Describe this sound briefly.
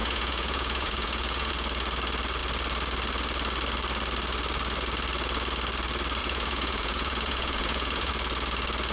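Steady mechanical running noise over a constant low hum, unchanging throughout with no separate events.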